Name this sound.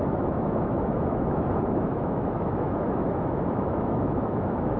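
river rapid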